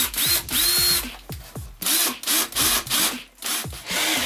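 Cordless drill boring into a wooden stud, its trigger squeezed in a series of short bursts, each a rising whine as the motor spins up. About four seconds in it is held for a steady run.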